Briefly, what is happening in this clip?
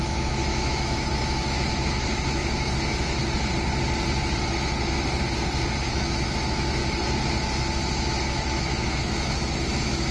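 Heavy engine running steadily, driving the pumps of a sand-pumping operation, with the hiss of high-pressure water jets from the hoses blasting the sand.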